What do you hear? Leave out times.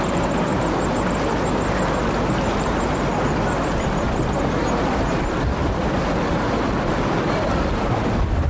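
Rushing mountain river: a steady, loud roar of white water running over rocks.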